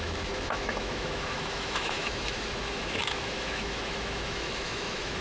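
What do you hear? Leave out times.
Light handling sounds of small toys being moved about on a tabletop: a few sharp clicks and taps.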